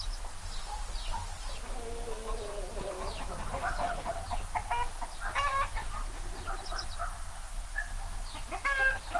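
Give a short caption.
Domestic hens clucking with repeated drawn-out calls, with small birds chirping around them.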